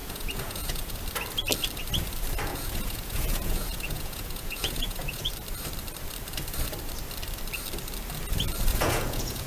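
Small songbirds giving short, high chirps in scattered little groups, with light tapping and pattering as they peck and hop on a mesh feeding tray. Near the end there is a brief rustle.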